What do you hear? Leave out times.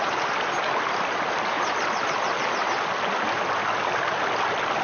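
Hot-spring water running steadily.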